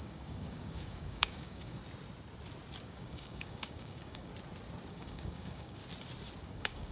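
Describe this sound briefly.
Scattered sharp snaps and crackles of dry wheat ears being broken off the stalks and crushed in the hands to free the grain, over a steady high-pitched insect drone.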